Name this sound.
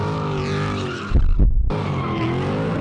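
drift car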